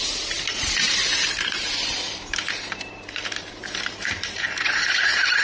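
Plastic clicks and taps of a toy monster truck with spring suspension being picked up and handled, followed near the end by a rising whirring from its wheels and gearing.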